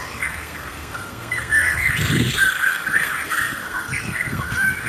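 Several birds chirping and calling over one another in short, quick notes, busiest around the middle, with a few soft low knocks underneath.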